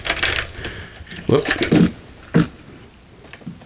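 Light clicking and rattling handling noise from a camera being lowered on its mount, with a couple of short, louder knocks about halfway through.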